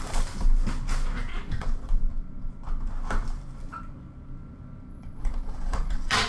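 A shrink-wrapped cardboard trading-card box being cut and opened by hand: crinkling, scraping and small clicks, quieter in the middle, then a loud rustle about six seconds in as the lid comes open.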